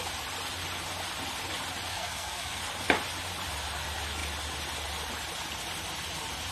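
Steady rushing outdoor noise with one sharp click about three seconds in.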